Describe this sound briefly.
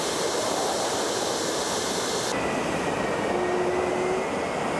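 Su-57 fighter jets' turbofan engines.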